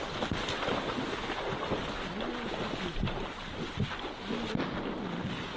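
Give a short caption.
Marsh water sloshing and splashing as someone wades through it.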